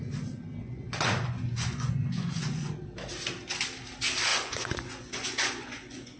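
Footsteps scuffing along at a walking pace, a short noisy scrape about once a second with a sharper one about a second in, over a steady low hum.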